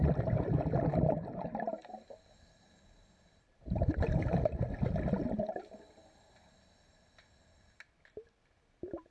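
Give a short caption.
Heard underwater.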